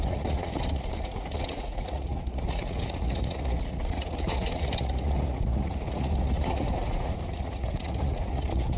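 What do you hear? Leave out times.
Mountain bike riding a rough dirt singletrack heard from the bike itself: a continuous rumble of wind on the microphone and tyres over dirt, stones and dry leaves, with frequent small rattles and knocks from the bike over bumps.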